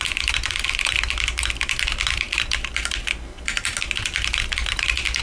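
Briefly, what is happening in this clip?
Fast continuous typing on a Keychron Q1 Pro Wireless mechanical keyboard with KSA double-shot PBT keycaps: a dense run of keystroke clacks with a few short pauses.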